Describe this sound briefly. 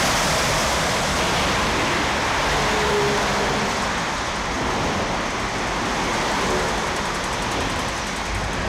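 Expressway traffic passing close by, a continuous loud rush of tyres and engines that swells as vehicles go past.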